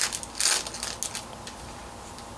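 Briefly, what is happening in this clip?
Foil packs of 2019-20 Panini Mosaic Fast Break trading cards being torn open and handled, crinkling and tearing in short bursts of crackles several times over, against a faint steady hum.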